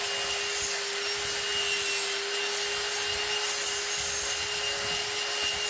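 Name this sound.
angle grinder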